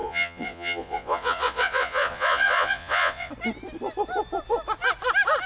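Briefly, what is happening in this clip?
A monkey's rapid chattering calls.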